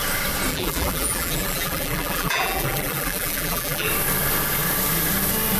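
Beef and vegetable kabobs sizzling steadily on hot grill grates, with three sharp clacks of metal tongs on the skewers and grate as the kabobs are turned; the loudest clack comes about two and a half seconds in.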